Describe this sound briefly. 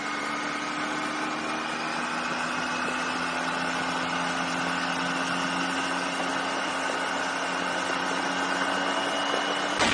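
Triumph Tiger 800 XCa's inline-three engine running on the road.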